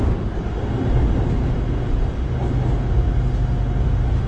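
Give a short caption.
Hitachi AT100 electric multiple unit of Bangkok's SRT Red Line running toward its terminal, heard from inside the passenger car: a steady low rumble.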